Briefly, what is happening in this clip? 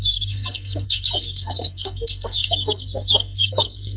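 Domestic chicken chicks peeping continuously, many high, short, downward-sliding chirps overlapping in a constant chorus. Scattered sharp taps and a steady low hum run underneath.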